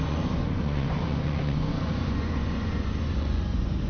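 Motorcycle engine running steadily under a broad rush of wind noise, its note dropping lower about halfway through.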